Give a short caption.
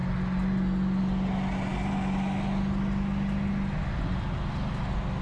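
Car driving at a steady speed: a steady engine drone over road noise.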